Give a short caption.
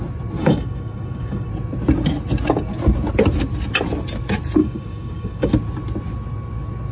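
Scattered clicks, knocks and rattles of hands working at a pickup's removed horn assembly and its wiring connectors, over a steady low hum.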